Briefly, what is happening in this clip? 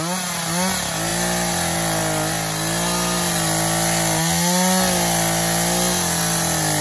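Two-stroke chainsaw running at high revs while cutting through tree roots in a wet, muddy stream bed; its pitch sags again and again as the chain bogs into the roots and climbs back.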